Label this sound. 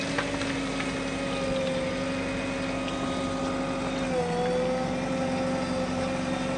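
backhoe loader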